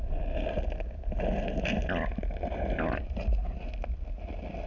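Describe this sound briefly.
Muffled underwater sound of a shallow river, a steady low rumble with rushing and gurgling water, picked up by a submerged camera while a hooked smallmouth bass swims close by. Several sharp knocks and scrapes come through the rumble.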